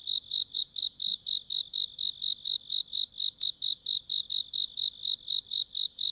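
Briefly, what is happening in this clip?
A cricket chirping steadily.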